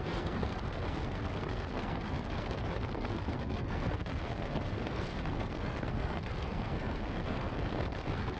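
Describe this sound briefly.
Onboard sound of a Yamaha R1 inline-four motorbike-engined kit car driven at speed on track: the engine running hard under a heavy rush of wind through the open cockpit.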